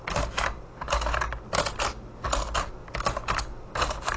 Sound effects > Objects / House appliances
A Rock Em' Sock Em' Robot punching.